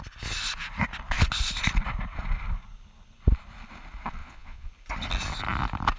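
Wind buffeting an action camera's microphone in gusts, with sharp knocks from the camera being handled and swung around.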